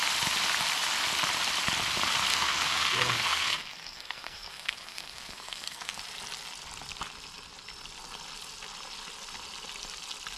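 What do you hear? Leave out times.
Fish pieces frying in hot oil in a pan, a steady sizzle.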